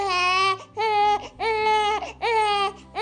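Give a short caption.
Newborn baby crying.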